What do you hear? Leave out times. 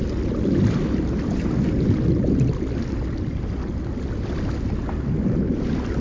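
Underwater water ambience: a deep, muffled, steady rush of moving water, starting abruptly.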